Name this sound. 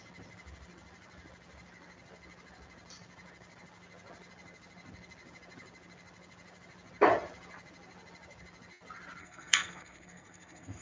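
handling noise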